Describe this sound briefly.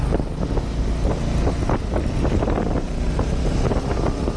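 Motorcycle ride at speed: heavy wind buffeting on the microphone over a running motorcycle engine. The engine's pitch climbs several times as it accelerates.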